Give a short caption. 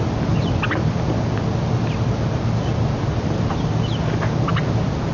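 House sparrows giving scattered faint short chirps, about a dozen at irregular intervals, over a steady low background hum.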